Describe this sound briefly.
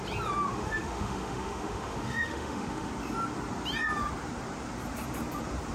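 Young kittens mewing: about five short, high-pitched mews, each falling in pitch.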